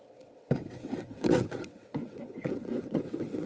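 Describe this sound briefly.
Stainless steel pipe fittings clinking, knocking and scraping as a camlock fitting and hose are handled and attached to a wort pump's inlet.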